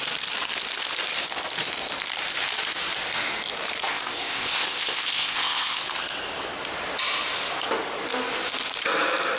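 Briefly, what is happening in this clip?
Horizontal pillow-type flow-wrapping machine running with a steady noisy hiss.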